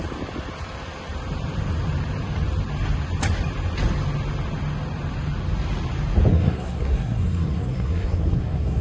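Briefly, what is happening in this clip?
Inside a moving car: a steady low rumble of engine and tyres on a rough road, with wind buffeting the microphone. A few thumps come through.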